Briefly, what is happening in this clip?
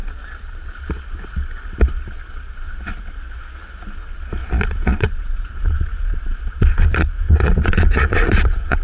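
Wind buffeting the microphone on a sailing catamaran, over a steady rush of water along the hulls. Scattered knocks and rattles run through it.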